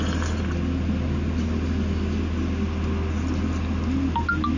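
Steady low drone of a GAZelle truck's engine and road noise heard from inside the cab while driving, with a few short high beeps near the end.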